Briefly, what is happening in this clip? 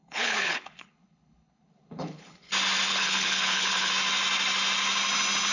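Cordless drill spun up in two short bursts.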